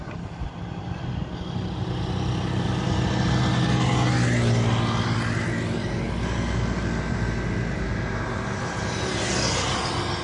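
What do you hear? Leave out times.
Road traffic passing close by.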